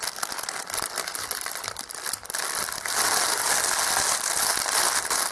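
Thin clear plastic bag around a plush toy crinkling as it is handled and turned over, louder from about two and a half seconds in.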